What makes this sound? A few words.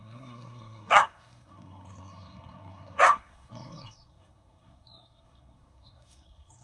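dog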